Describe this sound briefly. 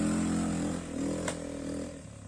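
Quad bike (ATV) engine running under throttle as it pulls away.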